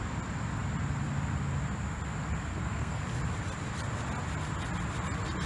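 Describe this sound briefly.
Steady outdoor background: a low rumble and hiss with a faint, thin, high steady tone.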